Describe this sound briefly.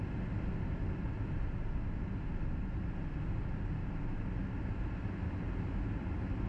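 Car cruising on an expressway, heard from inside the cabin: steady tyre, road and engine noise.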